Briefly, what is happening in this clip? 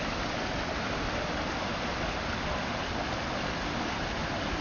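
Steady rush of a small river waterfall pouring over smooth rock into a pool, an unbroken loud water noise.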